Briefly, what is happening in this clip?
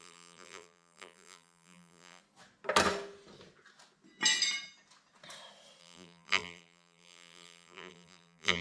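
Scattered clicks, knocks and scraping of tools and metal gearbox parts being handled during repair work on a Yağmur Yet 510 motor cart's gearbox.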